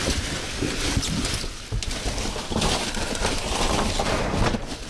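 Cardboard shoe boxes being handled and opened by gloved hands: continuous rustling and scraping of cardboard and paper, broken by several short knocks.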